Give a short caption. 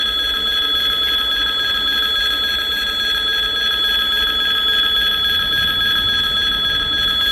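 2TE116 diesel locomotive approaching from a distance with a freight train, its low engine rumble slowly growing louder, over several steady high ringing tones.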